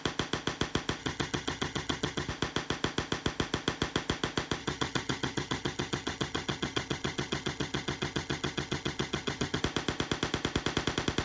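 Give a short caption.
Tesla coil firing: a rapid, evenly spaced crackle of spark discharges.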